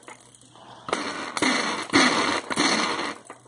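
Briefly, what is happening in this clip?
Hands handling a plastic toy mailbox.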